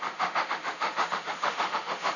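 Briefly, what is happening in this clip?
Caledonian Railway 0-6-0 steam locomotive No. 828 working past with a rapid, even exhaust beat that grows louder as it approaches.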